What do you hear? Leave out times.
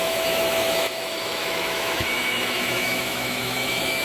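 Shark Navigator upright vacuum cleaner running on carpet: a steady motor hum with a constant high whine.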